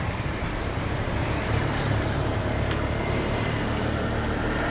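Motor scooter riding along at steady speed: a continuous engine hum under wind rushing over the microphone.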